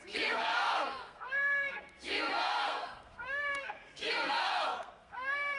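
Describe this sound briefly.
Call-and-response protest chant. A woman shouts a short slogan through a handheld megaphone, each call rising and falling in pitch, and the crowd shouts back at once.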